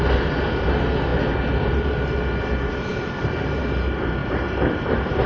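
Passenger train running at speed, heard from inside the carriage: a steady low rumble and running noise with a constant high whine over it.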